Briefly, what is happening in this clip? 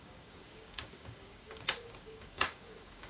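Fingers pressing and spreading Blu Tack onto a thin milk-bottle plastic strip on a wooden desk, making about ten sharp clicks and taps at irregular intervals.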